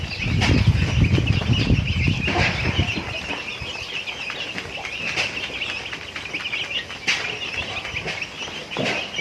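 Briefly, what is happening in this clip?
Chickens and chicks clucking softly as they peck feed, with a few short sharp taps. A steady high-pitched chirring runs underneath.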